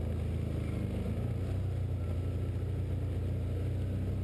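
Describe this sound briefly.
A 2013 Can-Am Outlander 1000 ATV's V-twin engine runs steadily under way, a loud low rumble.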